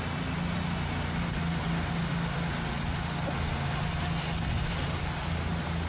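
Steady low hum with an even hiss over it, with no single event standing out.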